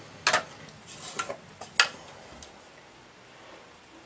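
A few light clicks and taps as a tennis racket is handled and set down on a wooden balancing jig; the sharpest come about half a second in and about two seconds in.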